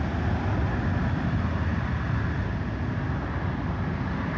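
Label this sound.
jet airliner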